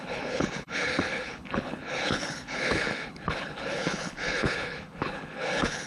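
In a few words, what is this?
footsteps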